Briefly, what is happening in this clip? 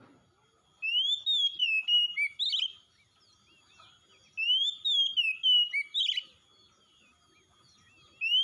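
Oriental magpie-robin singing.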